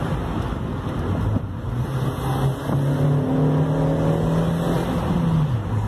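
Volkswagen Saveiro pickup's engine heard from inside the cabin while driving in city traffic. The engine note steps up and rises gently under acceleration, then drops back lower near the end as the throttle eases.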